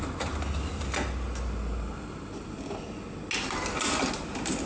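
A cassette being loaded into a Sony TC-K611S cassette deck: a few light plastic clicks as the tape goes into the door, then a cluster of sharper clicks as the cassette door is pushed shut, the loudest about four seconds in.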